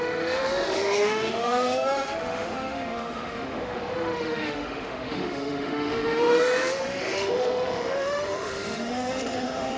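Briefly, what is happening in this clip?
Formula 1 cars lapping the circuit, one after another, their engine notes rising and falling over and over as they brake, shift and accelerate through the corners, often several at once.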